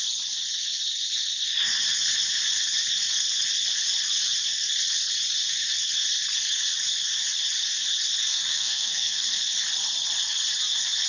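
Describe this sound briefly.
Steady, high-pitched chorus of insects.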